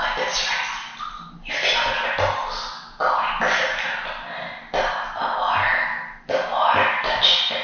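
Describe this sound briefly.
A woman whispering in short phrases with brief pauses between them.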